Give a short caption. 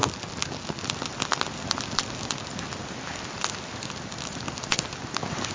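Small campfire of twigs and split wood crackling, with frequent, irregular sharp pops.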